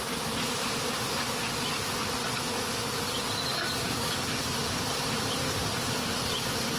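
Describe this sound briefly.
Steady, dense buzzing of a honey bee colony whose hive is being cut out, with many bees in flight around it, and scattered faint ticks.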